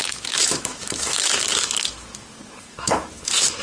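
Baking paper crinkling and rustling in irregular bursts as cured pink silicone putty molds are peeled off it, with a quieter pause of about a second followed by two short crinkles near the end.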